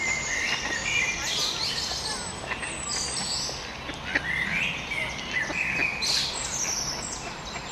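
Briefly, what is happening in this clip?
Birds calling and chirping, many short calls throughout, with scattered clicks.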